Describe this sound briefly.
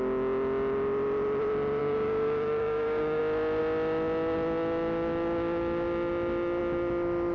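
Yamaha MT-09's inline three-cylinder engine through a Yoshimura R55 slip-on exhaust, running hard on the move.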